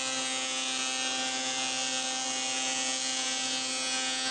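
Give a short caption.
Delta benchtop thickness planer cutting a board: a steady motor whine under a hiss of cutting, the pitch sagging under load.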